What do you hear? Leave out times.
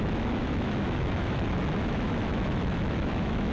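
Loud, steady rush of airflow over a small camera mounted on a radio-controlled EUROS thermal glider model in flight, with a low hum that wavers slightly in pitch.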